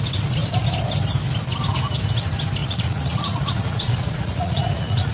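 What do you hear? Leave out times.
Outdoor birdsong.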